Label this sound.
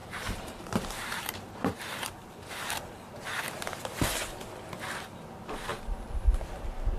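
cat brushing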